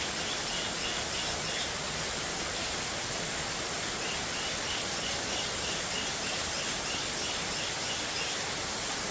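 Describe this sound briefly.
Heavy rain pouring down steadily, with water streaming off the roof edges.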